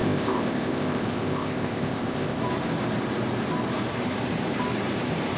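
Tea-processing machinery running steadily, a continuous mechanical din on the factory floor where a belt conveyor carries processed tea.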